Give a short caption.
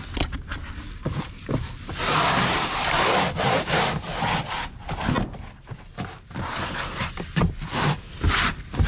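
Repeated, uneven scrubbing and rubbing strokes on fabric car-seat upholstery.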